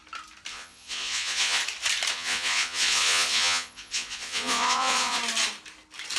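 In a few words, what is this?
paper wrapping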